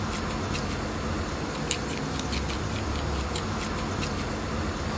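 Spice shaker being shaken, paprika sprinkling onto raw chicken: faint, irregular light ticks about two or three a second, over a low steady hum.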